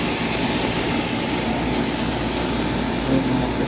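Steady low background rumble and hiss, with a short high hiss right at the start and a faint knock a little after three seconds in.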